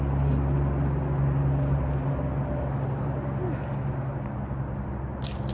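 A steady low mechanical hum, louder for the first two seconds and then easing off, with a few light clicks near the end.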